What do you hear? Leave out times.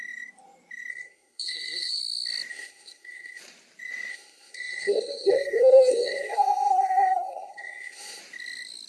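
Night-time nature ambience.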